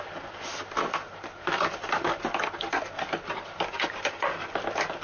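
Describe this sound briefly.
A cardboard box being handled as its flaps and tabs are worked: irregular taps, scrapes and rustles of cardboard.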